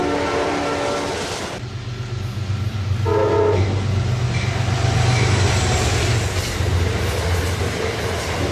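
Diesel passenger locomotive sounding its multi-note horn: a held chord at the start, a short loud blast about three seconds in, then fainter horn notes. The low rumble of the engine and wheels runs underneath as the train approaches.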